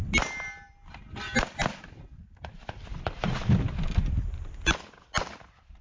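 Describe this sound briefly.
A string of Open-division 9mm major pistol shots, fired singly and in quick pairs, about a dozen in all.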